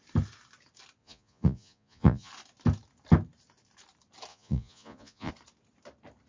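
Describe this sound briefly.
Plastic wrapping crinkling with a series of thumps as a still-wrapped Arrma Gorgon 1/10 RC monster truck is pushed down repeatedly to compress its suspension.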